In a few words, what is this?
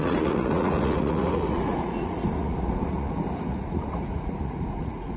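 train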